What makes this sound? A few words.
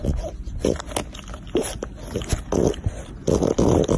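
dog chewing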